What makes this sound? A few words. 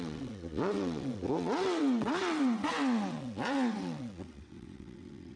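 motorcycle engine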